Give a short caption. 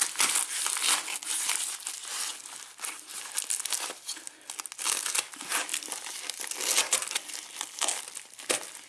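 Paper mailing envelope being torn open by hand and its taped wrapping crinkled and pulled off the item inside: a continuous crackling rustle with many sharp tears.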